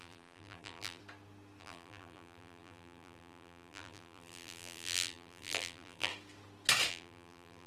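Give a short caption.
Plywood pieces and small wooden parts being handled and set down on a concrete floor: scattered clacks and knocks, a few louder ones, over a steady low hum.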